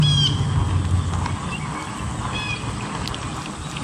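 A bird calling: a short call near the start and again about two and a half seconds later, with a third just at the end. A low hum sits under the first second and a half.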